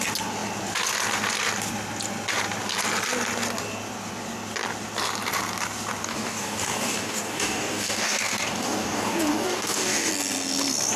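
Light clicks and rustles of plastic ball-pit balls knocking together as a baby moves among them, scattered irregularly, with a short gliding baby coo near the end over a steady low hum.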